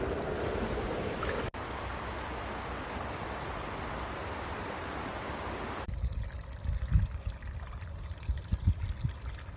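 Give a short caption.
Shallow stream water running steadily.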